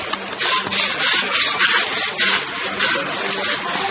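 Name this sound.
camera handling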